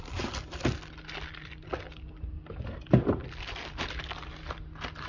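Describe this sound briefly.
Plastic packaging and a cardboard box being handled as a part is unpacked.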